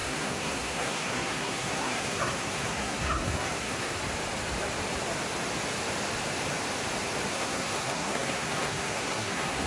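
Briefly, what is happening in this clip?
Shirahige Falls: several streams of water pouring down a rock face into a fast, rocky river, making a steady, unbroken rush of falling and flowing water.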